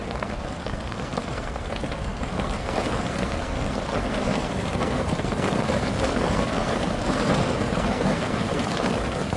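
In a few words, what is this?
rain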